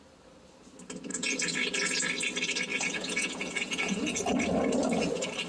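Used engine oil draining from the Kubota B2301's two oil-pan drain holes into a drain pan: a faint, steady trickle that starts about half a second in.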